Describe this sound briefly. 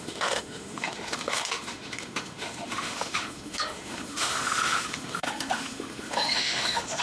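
Water splashing and sloshing in a basin as things are scrubbed and washed by hand, with irregular knocks and clatter against the bowl.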